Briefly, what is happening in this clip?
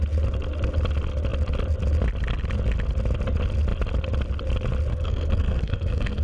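Steady wind rumble and jolting on a handlebar-mounted action camera as a mountain bike rides a dirt forest trail, with the small rattles and clicks of the bike over the ground.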